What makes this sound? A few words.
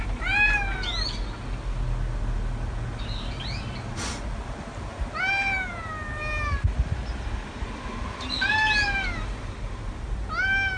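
cat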